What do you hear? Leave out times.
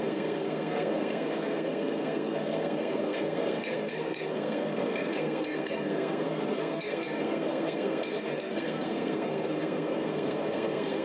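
Hand hammer striking a hot steel graver blank on an anvil, many quick metallic strikes over a steady low rushing noise.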